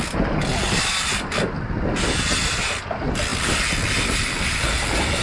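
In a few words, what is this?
fishing reel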